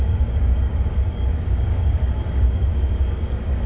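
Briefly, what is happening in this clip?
Airliner cabin noise while taxiing: a steady low rumble from the engines and air system, with a faint steady high whine over it.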